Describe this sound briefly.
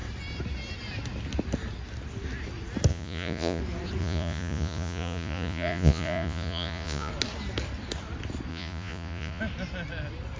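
Distant voices of players and spectators on an open soccer field, with occasional thuds of a soccer ball being kicked.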